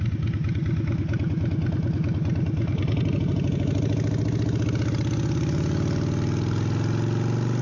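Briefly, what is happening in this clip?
Harley-Davidson V-twin with Vance & Hines short pipes running under way, heard from a helmet-mounted camera.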